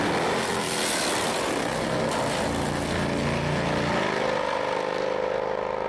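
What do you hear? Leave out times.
Drag-racing motorcycles launching and running at full throttle down the strip, loud throughout.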